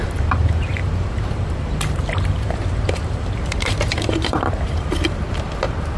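Scattered faint clicks and scrapes of freshwater mussel shells being handled and knocked together, with a few sharper clicks about three and a half seconds in and again just after.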